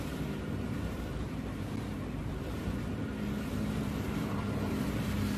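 Ceiling fan spinning at speed, its motor humming steadily under the rush of the blades.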